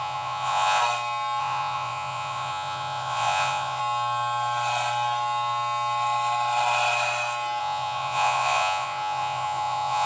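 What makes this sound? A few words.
hair clippers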